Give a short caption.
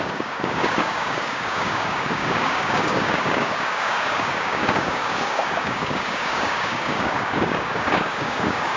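Steady road traffic noise from cars passing in the lanes alongside, mixed with wind on the microphone, with a few brief louder swells.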